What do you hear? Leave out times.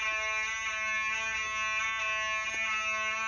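Simplex 2903 fire alarm horn sounding continuously: a loud, steady horn tone with many overtones that does not change pitch.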